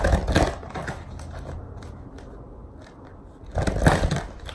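A deck of oracle cards shuffled by hand: two spells of papery rustling, one at the start and one about four seconds in.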